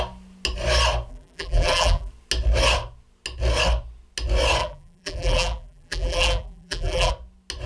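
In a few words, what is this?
file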